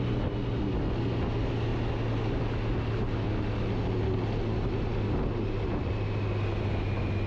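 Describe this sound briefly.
Motorcycle running at road speed: a steady engine drone with wind rushing over the microphone.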